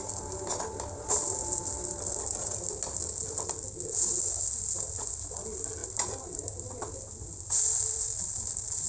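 Adai dosas sizzling in oil on a dosa tawa, with a metal spatula clicking and scraping on the pan as they are flipped and pressed. The sizzle jumps louder about a second in and again near the end, as dosas are turned onto the hot oil.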